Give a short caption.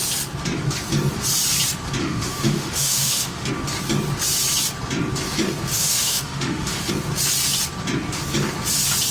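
Rotary pouch-filling and sealing machine for washing powder running steadily.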